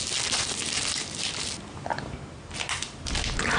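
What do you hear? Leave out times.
Plastic instant-noodle packet crinkling and crumpling in the hands, in long bouts broken by a few short pauses.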